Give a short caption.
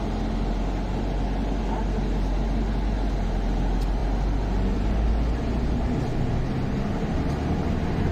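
Engine and road noise heard from inside the cab of a heavy vehicle under way.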